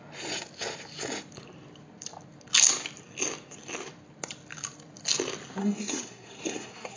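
Close-up eating sounds: noodles slurped into the mouth, then a series of crunching bites and chewing, the loudest crunch about two and a half seconds in.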